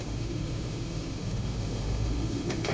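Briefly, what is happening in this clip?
Eggplant slices and green chillies sizzling as they fry in oil in a pan.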